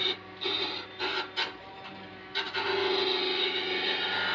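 Cylinder head facing machine skimming the deck face of a Honda four-cylinder aluminium head, the cutter scraping across the metal over a steady motor hum. The cutting noise comes in short broken bursts at first, then runs continuously from about halfway through.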